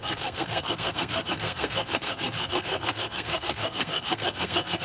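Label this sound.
hand saw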